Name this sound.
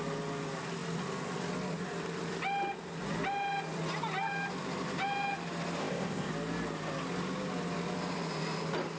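forklift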